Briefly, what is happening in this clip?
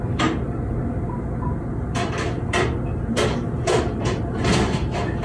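A steady low hum with scattered knocks and clicks over it, some like a door or cupboard closing.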